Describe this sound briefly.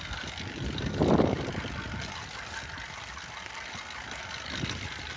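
A motorized bicycle's small engine running during a ride over rough dirt.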